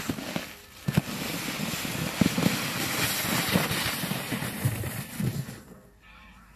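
Plastic sled sliding down a thin layer of snow, a rough scraping, crackling hiss with scattered knocks, dying away about five seconds in as the sled gets farther off.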